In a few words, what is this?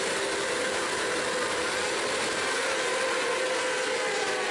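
motorcycle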